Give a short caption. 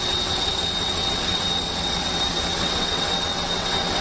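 Loud, steady din of a container ship's engine room under way, dominated by running auxiliary diesel generator sets and pumps.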